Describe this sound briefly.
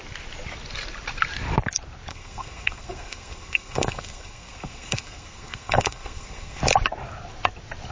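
Muffled water sloshing and swirling heard from just under the surface, with a low rumble and sharp knocks and clicks scattered through, like handling bumps against a waterproof camera housing.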